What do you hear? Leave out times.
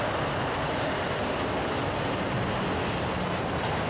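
Freight train of autorack cars rolling steadily past at close range: a continuous loud rumble and clatter of steel wheels on the rails.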